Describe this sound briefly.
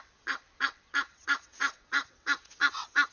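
Egyptian geese calling.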